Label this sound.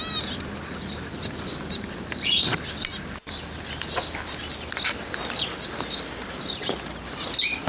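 birds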